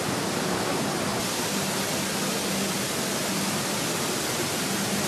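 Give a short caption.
Steady hiss of water falling from an indoor atrium waterfall into its pool.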